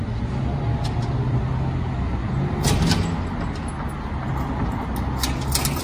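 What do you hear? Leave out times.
Metal clinking and rattling at a wrought-iron grille door.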